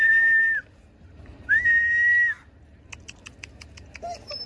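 Two long, loud whistles, each sliding briefly up and then held at one pitch, calling a missing stray dog. A quick run of light clicks follows near the end.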